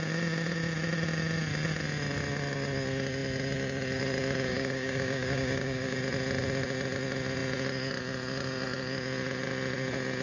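Glow (nitro) engine of an off-road RC buggy idling steadily just after a cold start with a starter box; its pitch drops slightly about one and a half seconds in and then holds.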